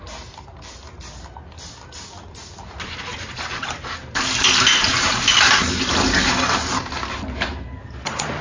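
Dishwashing at a stainless steel kitchen sink: quiet sponge scrubbing in short clips, then water from the tap running loudly into the sink for about three seconds, and two sharp knocks near the end.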